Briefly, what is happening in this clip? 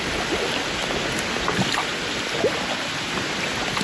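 Rain falling steadily on a lake's surface, a faint even patter, with scattered small splashes and knocks.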